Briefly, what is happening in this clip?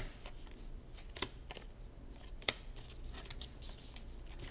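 Uno playing cards being handled and gathered into a stack.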